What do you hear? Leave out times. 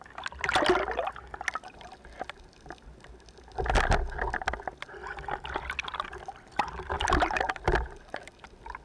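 Underwater sound picked up by a camera mounted on a speargun: water gurgling and sloshing, with many sharp clicks and several loud rushing knocks spread through, while a speared greater amberjack struggles on the line.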